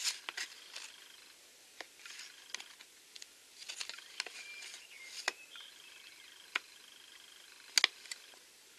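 Paper packaging and a folded paper checklist handled close to the microphone: light rustling with sparse sharp clicks and crinkles. The loudest crinkle is right at the start, and a pair of sharp clicks comes near the end.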